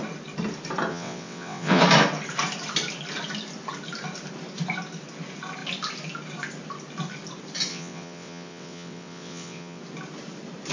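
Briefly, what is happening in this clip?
Washing dishes by hand at a stainless steel sink.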